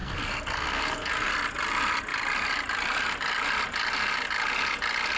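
Mercedes-Benz 250 turbo diesel five-cylinder engine idling, with a regular beat about twice a second. The uneven idle is the instability the owner wants diagnosed.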